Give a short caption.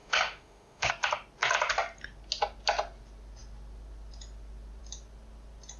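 Typing on a computer keyboard.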